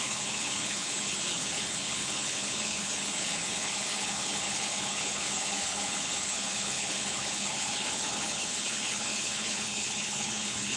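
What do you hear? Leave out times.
Decanter centrifuge running at speed while separating blueberry juice from the pulp: a loud, steady machine hum with a high hiss, unchanging throughout.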